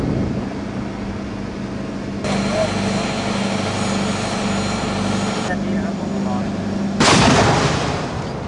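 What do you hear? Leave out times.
Towed twin-barrel anti-aircraft guns firing in rapid automatic bursts.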